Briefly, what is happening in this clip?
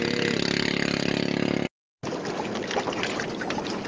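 Engine of a small outrigger motorboat running steadily as the boat speeds away.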